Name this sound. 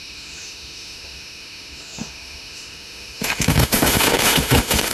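plastic bag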